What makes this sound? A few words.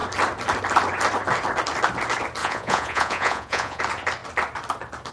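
applause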